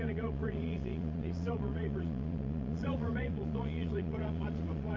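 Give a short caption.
Diesel excavator engine running steadily, heard from inside the cab, its note rising and falling as the hydraulics take load while the boom and thumb work.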